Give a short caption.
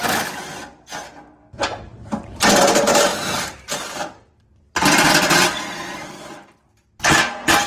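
Cordless power driver spinning 10 mm bolts out of a car's underbody heat shield, running in many short bursts with pauses between them.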